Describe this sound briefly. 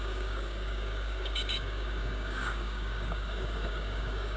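Viper 150 motorcycle running at a steady cruising speed, engine note holding even with no change in revs, under steady wind rumble on the bike-mounted microphone.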